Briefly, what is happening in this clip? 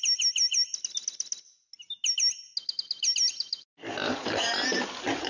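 A run of rapid, high-pitched chirps, repeated in quick series with a brief break.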